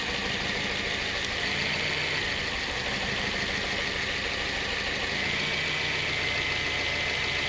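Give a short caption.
Car engine idling steadily, heard up close in the open engine bay.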